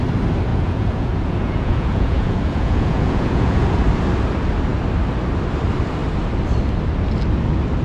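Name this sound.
ocean surf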